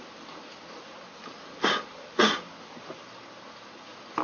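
Two short coughs about half a second apart, with a faint tap near the end.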